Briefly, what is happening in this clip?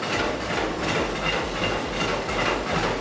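Transport vibration test table shaking strapped, cartoned LED TVs.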